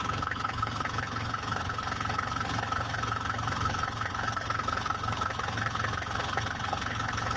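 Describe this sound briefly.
Car engine idling steadily with the transmission off, its clutch and flywheel spinning exposed, with a constant whine over the running.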